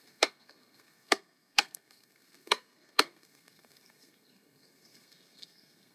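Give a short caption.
Mason's tool strikes on a sandstone block, dressing a stugged finish.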